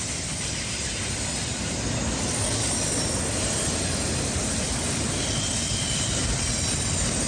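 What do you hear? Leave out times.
Double-stack container train of well cars rolling past: steady rumble and clatter of the wheels on the rails, with thin high-pitched wheel-flange squeal from the cars taking the curve.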